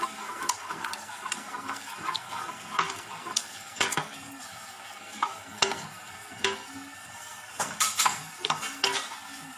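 A metal spoon stirring and mashing thick boiled spinach in a metal pot, with irregular clinks and scrapes of the spoon against the pot, clustered about two and a half to three and a half seconds in and again near the end. The flour mixed into the greens is being worked in to thicken them.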